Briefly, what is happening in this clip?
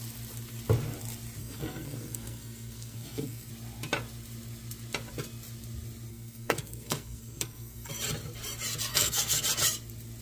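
Potato-and-vegetable paratha batter frying in oil in a nonstick pan, sizzling, with a steady low hum underneath.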